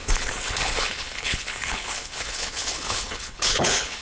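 Handling noise: a fabric drawstring gym bag being rustled and moved about, with scattered knocks and bumps and one louder knock a little before the end.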